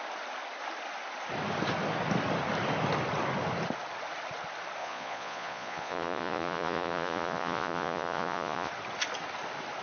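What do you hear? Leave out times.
A river flowing over stones.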